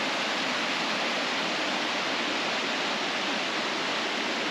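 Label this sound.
stream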